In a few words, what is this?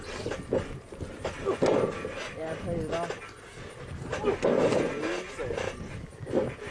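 voices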